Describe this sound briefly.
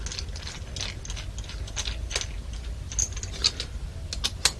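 Small screws and nuts being tightened into a quadcopter frame with a hex driver and a nut driver: scattered light clicks and ticks of the tools and small metal hardware, over a steady low room hum.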